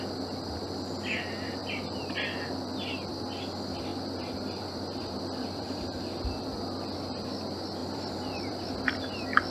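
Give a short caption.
Marsh ambience: a steady high insect buzz runs throughout.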